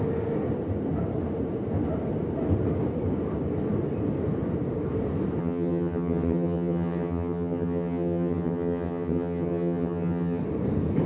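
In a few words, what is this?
metro train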